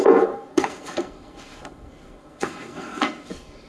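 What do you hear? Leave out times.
Unboxing handling: a plastic bag rustling and packaging being moved, with a few knocks as parts are set down on a table.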